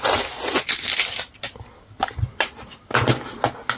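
Paper wrapping torn and peeled off a cardboard tube, a rustling tear for about a second and a half. It is followed by a handful of sharp clicks and knocks as a small plastic pen box is handled and opened.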